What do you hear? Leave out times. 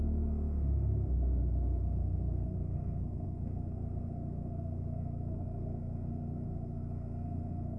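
Audi A6 C6's 2.0 TDI four-cylinder diesel running, heard from the cabin: held at about 1,800 rpm.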